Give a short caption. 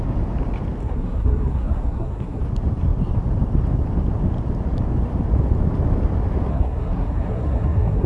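Wind buffeting the microphone of a camera riding on a high-altitude balloon flight: a low rumble that swells and eases several times, with a few faint ticks.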